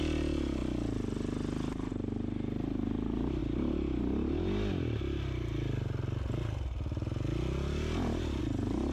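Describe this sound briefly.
Enduro dirt bike engine heard close from on the bike, revving up and down over and over as the rider works the throttle on a steep, rough forest climb; the pitch swings in quick rises and falls.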